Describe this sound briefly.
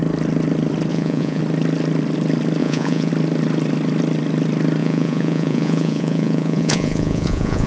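60-horsepower outboard motor running steadily at trolling speed.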